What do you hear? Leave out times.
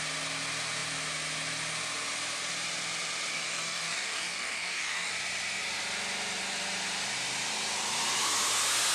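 Twin-turbocharged Dodge Challenger Hemi V8 running on a chassis dyno.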